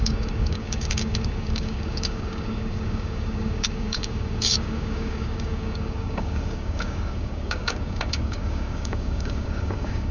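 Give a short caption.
Metal hand tools clinking and knocking against the engine while the serpentine belt is worked off a GM LS-style V8.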